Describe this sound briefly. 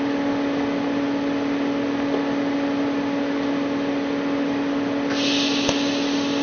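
TIG welder humming steadily, its water-cooled torch setup running.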